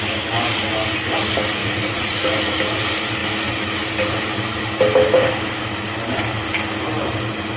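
Chopped onions sizzling in hot oil in a pan while being stirred with a wooden spatula, with occasional scrapes of the spatula against the pan, the loudest about four and a half seconds in.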